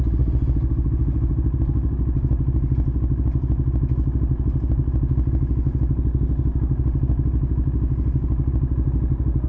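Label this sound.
motorcycle engine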